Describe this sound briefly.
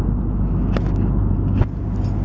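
Steady roar of an Airbus A330 cabin in flight, airflow and engine noise with a low hum underneath.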